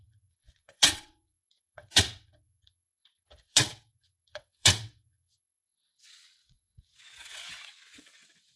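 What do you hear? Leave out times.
Hand pop-rivet tool being squeezed against the lantern's steel body, setting a rivet.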